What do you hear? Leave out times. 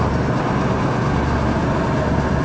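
ACRA 3-axis CNC vertical bed mill running a programmed cycle: a steady mechanical running noise with a low hum that switches on and off several times.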